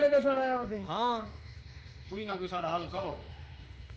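Men's voices in conversation, with birds chirping in the background.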